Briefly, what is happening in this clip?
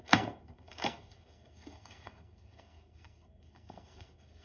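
Cardboard box and plastic wrapping being handled in an unboxing: flaps rustling and tearing, with several sharp knocks of cardboard.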